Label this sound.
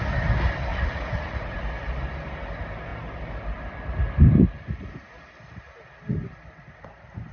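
train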